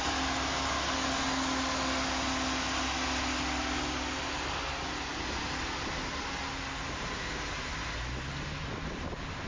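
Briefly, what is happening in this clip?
Harsco rail maintenance-of-way machines running past at full throttle on the track.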